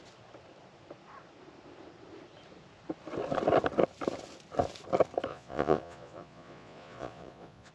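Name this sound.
straw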